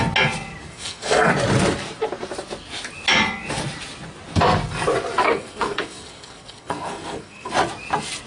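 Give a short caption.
Old rusted metal transmission cooler lines clinking, clanking and scraping against the truck's underside as they are tugged and worked loose by hand.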